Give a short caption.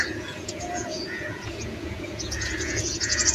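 House crows cawing: scattered short, harsh caws.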